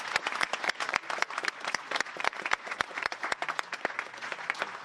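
Audience applauding: dense, irregular clapping that thins out near the end.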